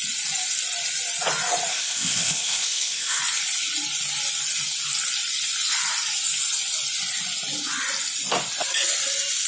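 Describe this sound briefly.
Shrimp sizzling in ghee in a nonstick frying pan, a steady hiss, with a wooden spatula scraping and knocking against the pan now and then as they are stirred and turned.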